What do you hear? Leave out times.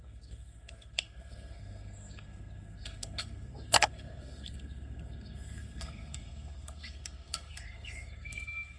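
Metal spoons clinking and scraping on plates as people eat.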